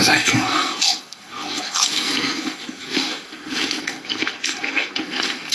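Close-miked chewing and mouth sounds, with many short crunching clicks.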